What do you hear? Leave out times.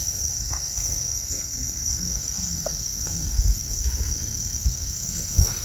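Steady high-pitched chirring of field crickets, unbroken throughout, with faint distant voices and wind rumble on the microphone.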